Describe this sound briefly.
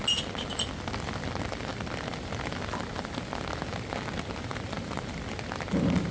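Steady rain falling, a dense patter of drops on the ground and the roof.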